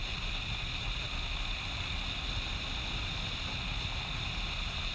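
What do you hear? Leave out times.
Wind rushing over a motorcycle-mounted camera at road speed, a steady loud rumble and hiss.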